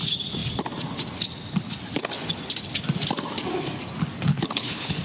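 Tennis ball bounced repeatedly on a hard indoor court in a pre-serve routine, a run of short sharp knocks, over arena crowd noise.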